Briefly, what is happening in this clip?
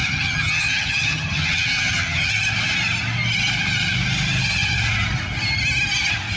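A large roosting flock of little corellas calling all at once: a dense, unbroken chatter of many overlapping harsh calls.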